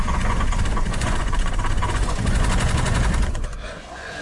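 Starter motor cranking a car engine with the throttle pressed, the engine turning over quickly and evenly but not catching; the cranking stops about three and a half seconds in. A hard start that the owner puts down to the cold air and high altitude.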